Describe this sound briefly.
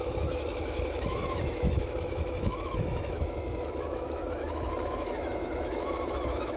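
Motor and gearbox of a 1/12-scale Cross RC KrAZ-260 6x6 radio-controlled truck running as it drives, a steady whine whose higher tones rise and fall with the throttle.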